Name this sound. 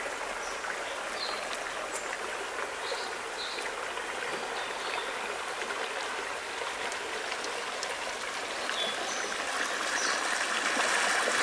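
river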